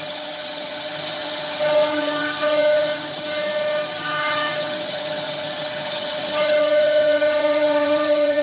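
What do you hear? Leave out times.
CNC router spindle whining steadily at one pitch as its bit carves a relief pattern into a wooden door panel, with a hiss of cutting.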